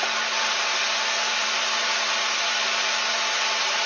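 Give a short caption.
A steady hiss with a faint low hum, like a fan or blower running. There are no clicks or knocks.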